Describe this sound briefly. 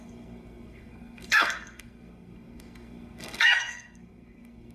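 A Shih Tzu puppy plays with a plush toy on a fabric dog bed, rustling and mouthing it.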